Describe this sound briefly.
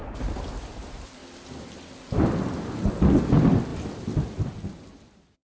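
Thunderstorm: a loud thunderclap rumbling away over rain.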